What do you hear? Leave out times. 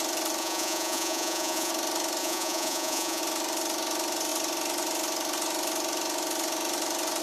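Film projector running: a steady, even mechanical whir with a constant hum.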